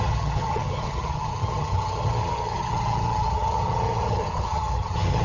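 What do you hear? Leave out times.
Oreck Orbiter orbital floor machine running, its motor humming steadily with a low rumble as the spinning pad scrubs the carpet.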